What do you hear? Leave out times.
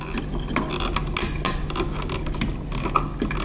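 Plastic twist-on wire connectors being worked loose and wires handled in a switch box: scattered small clicks and scrapes.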